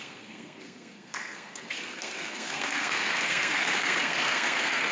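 Audience applauding, starting about a second in and building up.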